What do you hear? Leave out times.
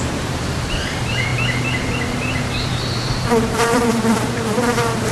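Insects buzzing steadily.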